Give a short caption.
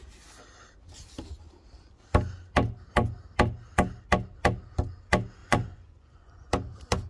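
Hammer knocking a tanalised timber spar down into its notch in the pergola beam: a few scattered knocks.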